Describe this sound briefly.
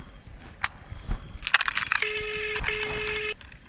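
Telephone ringback tone heard through a phone's earpiece while an outgoing call rings unanswered.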